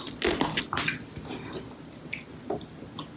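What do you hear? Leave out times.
Plastic deli containers filled with fried peanuts being handled and stacked on a wooden table: a few sharp plastic clunks and crunchy clicks.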